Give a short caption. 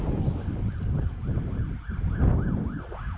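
Emergency vehicle siren.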